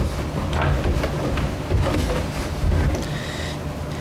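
A microfiber cloth damp with Armor All being rubbed over the plastic control panel and knobs of a Peavey RQ2310 mixing console: an irregular rubbing and scuffing, with a few louder scuffs about one, two and three seconds in.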